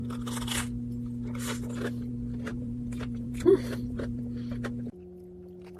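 Close-miked crunching of a crisp, crumb-coated fried bread with a cream filling being bitten and chewed, a crunch about every second. A steady low hum lies underneath and drops to a quieter, different pitch about four and a half seconds in.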